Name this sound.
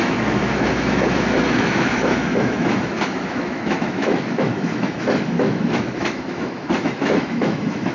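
passenger train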